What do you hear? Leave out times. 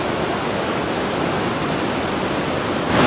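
Rushing whitewater of river rapids.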